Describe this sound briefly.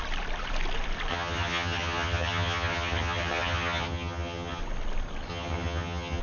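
Small stream splashing and rushing over rocks, a steady, even water noise.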